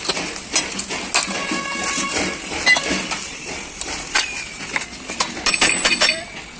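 Steel suspension pins, bushes and brackets clinking and knocking against each other as they are handled and washed by hand in a basin of oil. The knocks come irregularly, with a louder burst of clattering and a brief high ring about five and a half seconds in.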